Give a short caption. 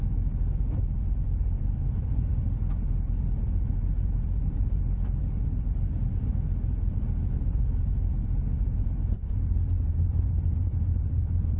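AE86's five-valve 4A-G engine and road noise heard from inside the cabin while driving, a steady low drone.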